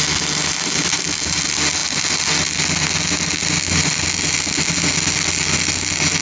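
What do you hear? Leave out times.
Electric arc welding on a steel gear shaft.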